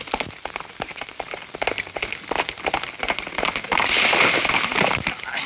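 Horses galloping, a rapid clatter of hoofbeats on an old, crackly film soundtrack, with a louder rush of scuffling noise about two-thirds of the way in as two men go down and grapple on the ground.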